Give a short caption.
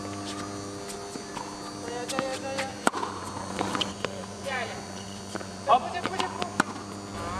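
Tennis balls struck with rackets and bouncing on a hard court: a scattering of sharp pops over a steady electrical hum, with a few brief voices.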